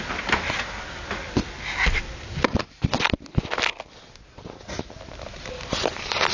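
Cats scrabbling in a cardboard box: soft rustling and scratching on cardboard, with a cluster of sharp knocks about two and a half seconds in and two more near the end.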